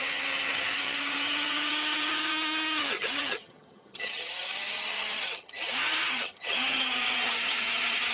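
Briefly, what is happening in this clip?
AEG BS 12 C2 12 V cordless drill-driver driving a 90 mm lag screw into a log, its motor whining under load in long runs. It stops briefly a few times.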